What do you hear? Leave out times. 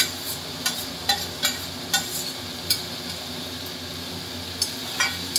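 Metal spatula and steel plate scraping and clinking against an aluminium kadai as small fish are tipped in and stirred into a thick tomato mixture, with scattered sharp clinks over a steady low hum.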